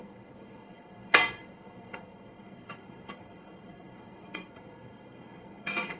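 Sharp taps and clicks on a glass tabletop as kittens play on it: one loud tap about one and a half seconds in, a few faint ticks, then a quick double tap near the six-second mark.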